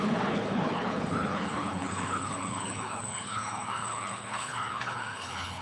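Garbage truck pulling away, its engine and road noise slowly fading as it drives off.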